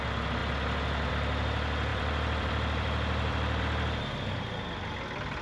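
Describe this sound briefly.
Tractor engine idling steadily.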